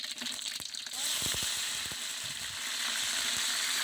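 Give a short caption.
Hot oil in a large aluminium pot sizzling as spices are tempered.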